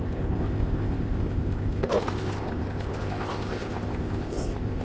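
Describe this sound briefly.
Steady low rushing noise, water-like.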